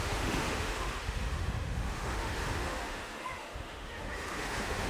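Sea surf washing onto the beach, swelling over the first couple of seconds, easing, then building again near the end, with wind buffeting the microphone.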